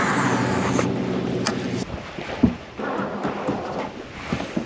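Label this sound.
trolling motor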